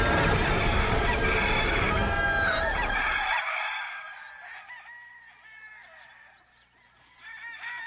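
A large flock of roosters, about a hundred, crowing and clucking all at once in a dense, overlapping din. About three and a half seconds in it drops off sharply and fades to fainter, scattered crows.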